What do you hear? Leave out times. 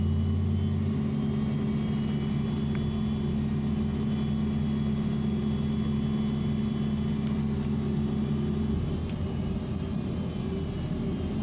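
ENC city bus heard from inside the passenger cabin while driving: a steady engine and drivetrain hum with road noise and a faint high whine.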